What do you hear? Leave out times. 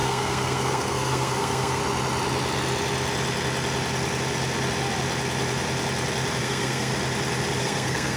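A high-power Japanese-made engine running steadily, driving the pumps that jet water into a sand barge's hold and suck the sand slurry out.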